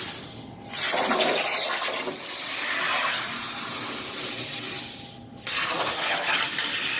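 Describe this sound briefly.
Trucutcnc G3 CNC plasma table cutting 16-gauge cold-rolled mild steel on its 45-amp fine-cut process: the torch arc makes a steady rushing hiss.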